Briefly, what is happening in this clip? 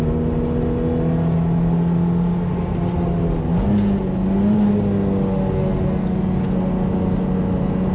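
Toyota MR2's engine pulling hard under load at speed, heard from inside the cabin over steady road noise. Its pitch holds or climbs slowly.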